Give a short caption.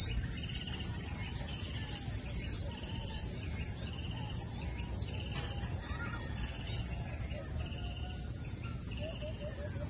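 Steady high-pitched insect chorus.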